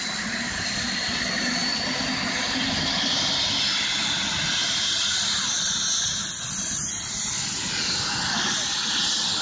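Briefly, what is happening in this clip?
Air-ambulance helicopter running on the ground before takeoff: a steady turbine whine over a loud wash of rotor noise and low rotor beat.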